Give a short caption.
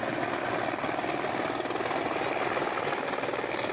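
Eurocopter AS350 Écureuil single-engine turbine helicopter approaching to land, its rotor and turbine running steadily.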